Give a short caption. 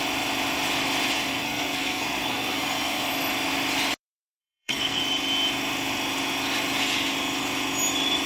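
Machinery of a hanging-basket frying production line running with a steady mechanical hum.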